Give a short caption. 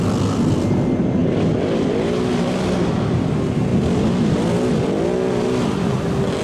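Mud-bog ATV engines revving up and down in repeated surges as the quads churn through a flooded mud pit, with tyres throwing mud and water.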